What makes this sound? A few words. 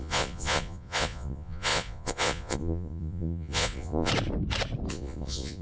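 airsoft gun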